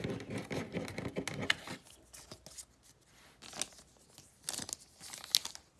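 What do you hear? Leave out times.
Thin plastic card sleeves and their packet crinkling and rustling in the hands, in short bursts with small clicks, as a trading card is slid into a sleeve and a clear plastic holder.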